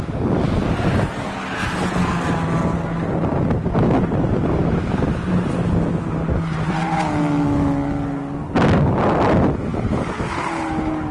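Ford Fiesta race cars going past at speed one after another. Their engines run at high revs and drop in pitch as each car passes. There is wind noise on the microphone, and the loudest rush comes about nine seconds in.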